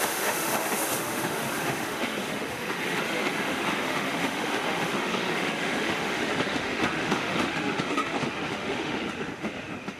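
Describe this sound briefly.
Goods train hauled by a rebuilt Bulleid light Pacific steam locomotive rolling past, its wagon wheels clattering over the rail joints.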